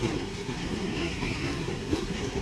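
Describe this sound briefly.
Tilt-A-Whirl running: a steady, loud rolling rumble of its platforms and spinning cars going round the undulating track, with faint voices and short shouts over it.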